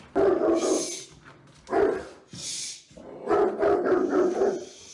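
Large Rottweiler barking in three bouts of rapid, deep barks, the longest near the end.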